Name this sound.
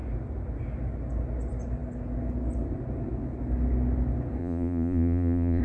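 engine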